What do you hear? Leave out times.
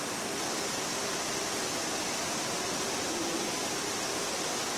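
Fukuroda Falls, a wide multi-tiered waterfall spilling over a broad rock face, making a steady, unbroken rush of falling water.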